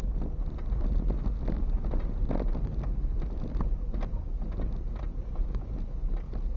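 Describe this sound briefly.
Car cabin noise while driving on an unpaved, rutted dirt road: a steady low rumble of engine and tyres with frequent knocks and rattles from the suspension and body as the car goes over the bumps and potholes.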